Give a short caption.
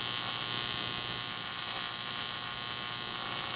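Welding arc on the cracked aluminium case of a 1947 Harley-Davidson knucklehead engine: a steady electric buzz with hiss.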